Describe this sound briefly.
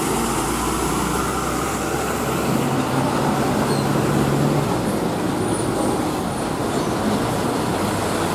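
Steady road traffic noise: running truck engines and tyres on the road, with no single vehicle standing out.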